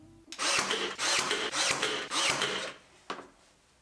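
Rasping strokes of a hand tool working wooden trim, about five strokes in quick rhythm, then a single light tap.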